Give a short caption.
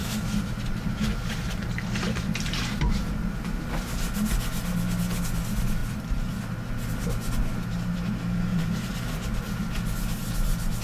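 Paper tissue rubbing back and forth on a metal heatsink plate, wiping off old thermal paste in repeated scrubbing strokes.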